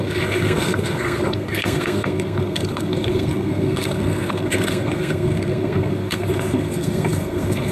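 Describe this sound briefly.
Plastic spoon scraping rice off a banana leaf and paper wrapping, with chewing and mouth sounds in between, over a steady low hum.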